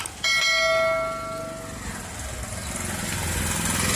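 A couple of faint clicks, then a single ringing, bell-like tone that starts suddenly and fades away over about a second and a half.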